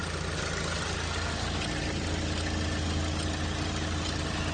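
Steady running hum from a car's engine bay with the electric radiator fan running, which the mechanic cannot yet explain. A steady higher hum joins about two seconds in.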